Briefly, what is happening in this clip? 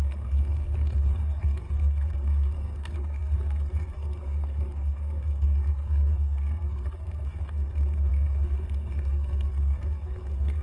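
Loud, steady wind rumble on a mountain bike's handlebar-mounted camera as it rides a dirt trail, with scattered small clicks and rattles from the bike over the ground.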